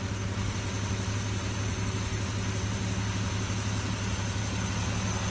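Jeep Cherokee engine idling steadily, with the air conditioning switched on while R134a refrigerant is charged into the system and high-side pressure builds.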